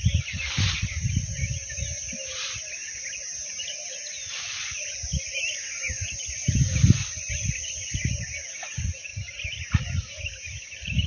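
Many small birds chirping in a dawn chorus over a steady high-pitched insect drone, with irregular low rumbling and a few brief swishes.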